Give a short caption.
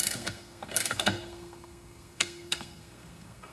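A socket wrench ratcheting in several quick runs of sharp clicks with pauses between them, as the case nuts of an Aerovee engine's case halves are run down and torqued.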